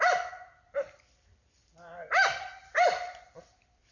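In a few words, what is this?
dog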